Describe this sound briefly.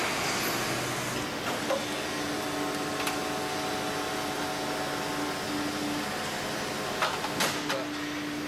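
Injection molding machine cycling a plastic bottle crate mold.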